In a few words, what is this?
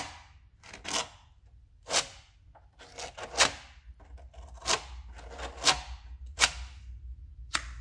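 putty knife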